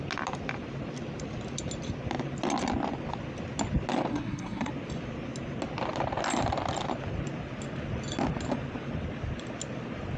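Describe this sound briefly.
Metal and plastic parts of a Cosmic Pegasus Beyblade clicking and clinking as they are handled and fitted together. The clicks come in scattered bunches.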